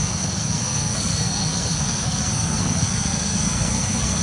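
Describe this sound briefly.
Steady high-pitched drone of insects in the forest canopy, unbroken throughout, over a low steady rumble.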